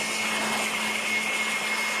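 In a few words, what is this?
electric blower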